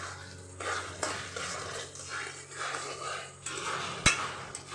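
Metal spatula stirring and scraping through a thin gravy in a metal kadai, in a series of faint strokes, with one sharp clink against the pan about four seconds in.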